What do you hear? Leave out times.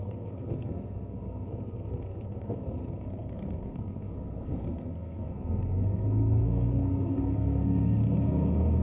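Inside a diesel express railcar running along the line: a steady rumble of wheels and running gear.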